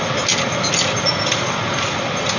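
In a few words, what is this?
fan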